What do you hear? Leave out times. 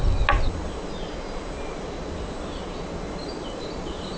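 Wooden bowls and lids being handled.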